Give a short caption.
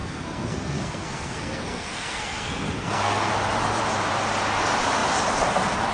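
Wind buffeting the microphone of a GoPro action camera carried on a moving mountain bike, mixed with road and traffic noise.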